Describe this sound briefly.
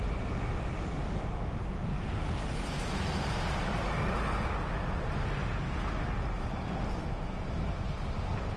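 Steady road and wind noise of a moving car, with a heavy low rumble.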